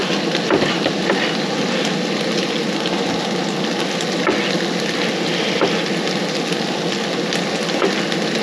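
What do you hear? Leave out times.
Chef's knife knocking on a wooden cutting board while slicing tomatoes and dicing garlic.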